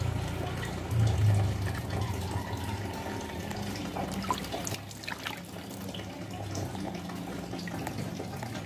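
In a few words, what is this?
water tap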